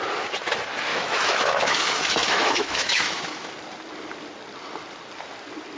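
Close crunching and scraping of snow against clothing and the camera as a caver pushes through a snow passage. It comes as a string of rough scrapes, loudest about one to three seconds in, then dies down to faint rustling.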